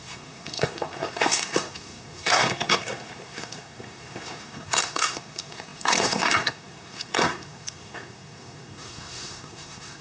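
Desk handling sounds as a plastic pocket calculator is fetched and brought over a paper worksheet: a few sharp knocks and rustles, the loudest about two seconds in and a cluster of them in the middle.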